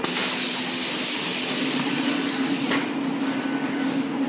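Compressed air hissing from a pneumatic sealing and welding machine: a loud burst that starts suddenly about a quarter second in and cuts off just before the three-second mark, over the machine's steady running hum.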